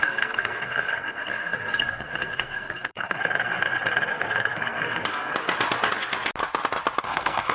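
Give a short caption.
Many marbles rolling together down a wooden zigzag slope, a continuous rattling rumble.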